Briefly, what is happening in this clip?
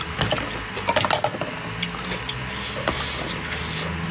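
Eating sounds: chewing cooked king crab meat, with soft wet mouth clicks and scattered small clicks from the crab shell being handled.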